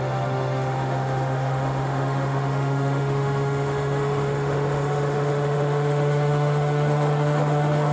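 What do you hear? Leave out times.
Turbocharged Toyota Avanza's 2NR-VE four-cylinder engine heard from inside the cabin under load at highway speed, over steady road noise and a faint high whine.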